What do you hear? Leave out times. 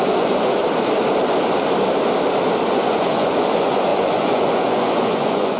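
Fast whitewater river rushing steadily around rocks.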